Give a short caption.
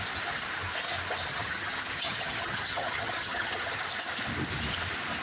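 Rain falling steadily during a storm, a soft even hiss with many scattered drops ticking.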